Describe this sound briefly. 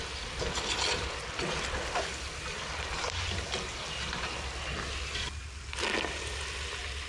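Boondi frying in hot oil in an aluminium pot, a steady sizzle, with a few sharp clinks and scrapes of a wire skimmer against the pot as the fried boondi are lifted out.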